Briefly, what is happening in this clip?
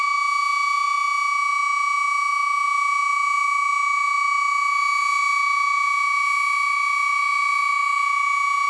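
Two Sentry F-2 fire sirens sounding together on a steady, unwavering tone: the alert signal of a weekly fire siren test.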